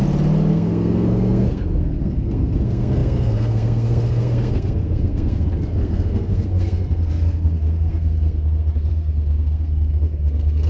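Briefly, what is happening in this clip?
Cammed 351 Windsor V8 with forward-facing headers in a Fox-body Mustang, heard from inside the cabin while driving.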